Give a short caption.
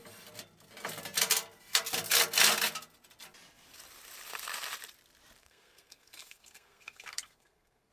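Steel stovepipe sections scraping and clanking against each other as they are slid together and fitted, with a ringing metal tone under the scraping.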